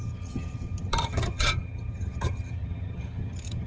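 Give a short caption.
Loose Oregon saw chain handled by hand, its steel links clinking and rattling in a few short, sharp clicks against each other and the guide bar, over a steady low background hum.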